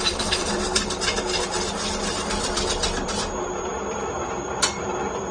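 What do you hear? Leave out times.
A wood lathe spins a large 18-inch white birch bowl blank with a steady hum while a long-handled bowl gouge roughs out the outside. The cutting noise is a scraping hiss with sharp ticks that comes and goes as the tool bites into the wood.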